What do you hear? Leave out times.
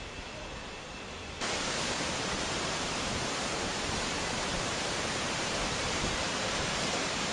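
Tsunami floodwater rushing, a steady loud rush of water.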